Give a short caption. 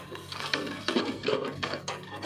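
Backhoe loader's diesel engine running steadily, with irregular clanks, knocks and scrapes of the steel bucket against rock as it digs out boulders and loads them into a tractor trolley.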